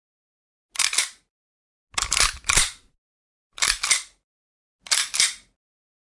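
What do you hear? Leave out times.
A series of pistol cocking sounds.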